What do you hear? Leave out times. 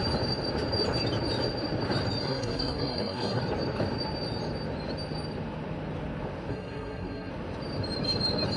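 Kobelco SK500LC tracked excavator on the move, its steel tracks squealing and clanking: a steady high squeal runs throughout over continuous machine noise, broken by many short clanks.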